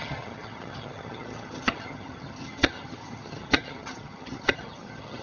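Kitchen knife cutting through an onion and striking a wooden cutting board: five sharp chops, about one a second, starting about one and a half seconds in.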